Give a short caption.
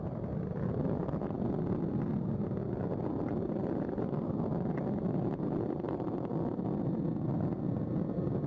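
Space Shuttle Atlantis's rocket roar during ascent.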